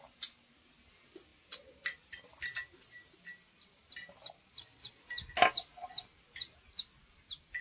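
A bird chirping in short, high, falling chirps, about two a second through the second half, mixed with several sharp clicks.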